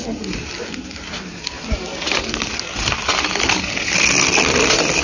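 Plastic toy quad bike's wheels rolling and scraping over sand and a wooden plank, pushed by hand: a faint gritty crunching that builds up over the last few seconds.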